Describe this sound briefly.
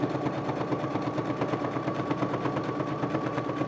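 Electric sewing machine stitching a seam through layers of canvas fabric, a rapid, even needle clatter over a steady motor whine.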